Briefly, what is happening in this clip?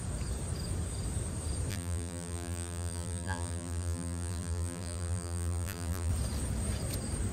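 Insects chirping steadily in a high, pulsing trill over a low outdoor rumble, with a few faint sharp clicks scattered through it.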